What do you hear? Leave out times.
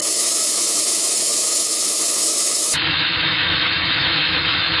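Model twin-cylinder vertical steam engine running steadily on live steam: a continuous hiss of steam over the mechanical running noise of the engine.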